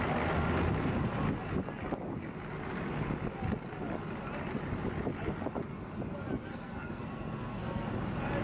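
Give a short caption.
A fire truck's engine running steadily.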